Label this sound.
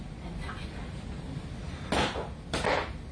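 dumbbell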